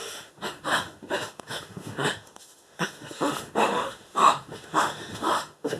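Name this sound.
dog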